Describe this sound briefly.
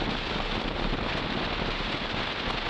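A Toyota 4Runner's engine and Flowmaster Super 40 exhaust running steadily while driving, with road noise: an even, continuous rumble that stays at one level.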